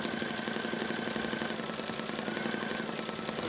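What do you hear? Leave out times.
Brother Luminaire embroidery machine stitching an applique placement line. A few clicks as it starts.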